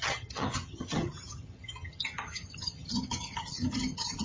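A stirring stick clicking and scraping against the side of a small cup of paint as it is stirred by hand: a few sharp taps in the first second or so, then lighter scattered clicks.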